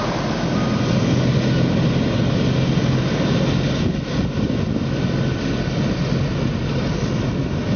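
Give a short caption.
Vohl VL-350 loader-mounted snow blower working.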